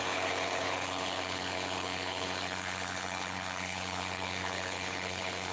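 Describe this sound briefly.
Powered paraglider's backpack motor and propeller running steadily in flight, holding an even pitch throughout.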